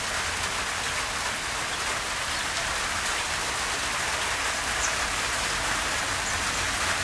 Medium heavy rain
ambiance, ambience, ambient, atmo, atmos, atmosphere, background, background-sound, field-recording, rain, soundscape, weather